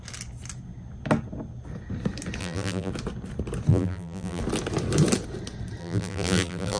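A hand rummaging through a small handbag, its contents rustling, and a soft plastic pack of wet wipes crinkling as it is pulled out. Two sharp clicks, one about one and a half seconds in and one near the end.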